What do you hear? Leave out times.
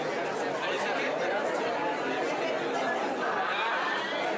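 Steady hubbub of a crowd, many people talking at once with no single voice standing out.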